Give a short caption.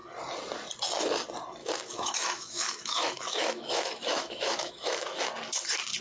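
Close-up chewing of sesame seeds with passionfruit, a dense run of rapid crunches and crackles.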